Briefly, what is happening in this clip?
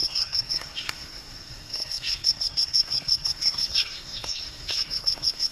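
Insects chirping in rapid pulsed trains, mixed with short bird calls that slide down in pitch.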